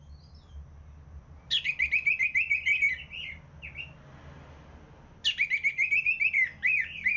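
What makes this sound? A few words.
thrush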